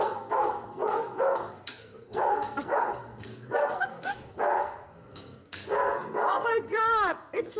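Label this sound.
dog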